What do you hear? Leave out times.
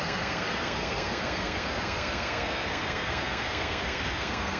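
Steady rush of water pouring over the spillway of the brimming-full Midmar Dam.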